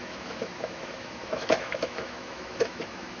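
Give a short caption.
Hands handling a white cardboard smartphone box and its contents: scattered light taps, clicks and rustles of packaging.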